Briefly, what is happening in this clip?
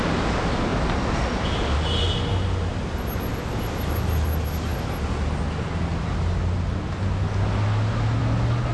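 Steady road traffic noise with a passing motor vehicle's engine.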